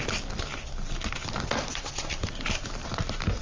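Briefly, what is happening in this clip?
Purple reformed gym chalk crushed and crumbled by hand: dry, irregular crunching as chunks break apart and crumbs patter into a pile of chalk, with several sharp snaps.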